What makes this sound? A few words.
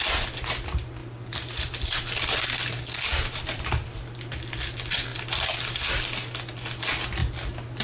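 card pack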